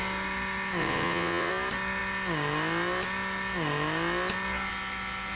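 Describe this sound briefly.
Blackhead vacuum (pore suction device) running with a steady motor hum.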